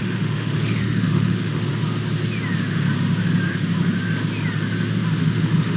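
Four or five short, high animal calls, each sliding down in pitch, spaced a second or so apart over a steady low hum.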